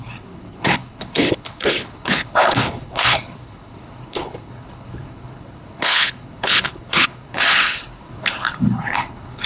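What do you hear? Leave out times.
Small magnetic balls snapping and clacking together as strips of them are pressed onto a magnet-ball model: a run of sharp, irregular clicks, some in quick pairs.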